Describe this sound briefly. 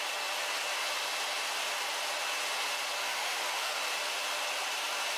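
Handheld hair dryer running steadily: a loud rush of blown air with a thin, high whine held over it.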